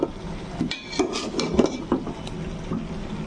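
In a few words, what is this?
stirring spoon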